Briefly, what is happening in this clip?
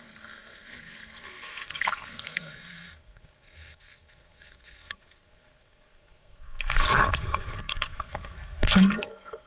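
Underwater camera towed on a fishing line, recording from inside the water.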